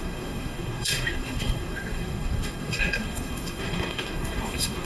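Metal forks clinking and scraping on dinner plates: one sharp clink about a second in, then scattered lighter clinks.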